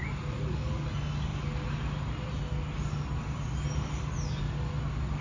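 Aviary ambience: a short falling bird chirp just after the start and a few faint high, thin bird calls around the middle, over a steady low hum.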